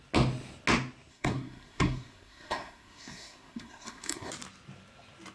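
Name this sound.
hand slapping table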